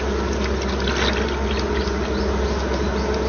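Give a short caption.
Western honeybees buzzing steadily around an open hive, a colony stirred up by smoke and being fed.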